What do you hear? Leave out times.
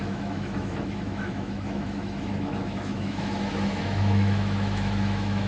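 Siemens Siwamat XS 1060 front-loading washing machine running its wash cycle, motor driving the drum as it turns the wet load.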